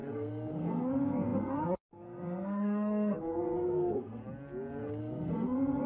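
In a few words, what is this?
monkey; cattle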